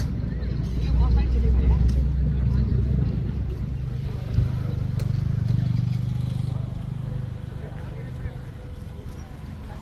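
A nearby motor vehicle engine running with a low, steady hum that fades away about two-thirds of the way through, with people's voices in the background.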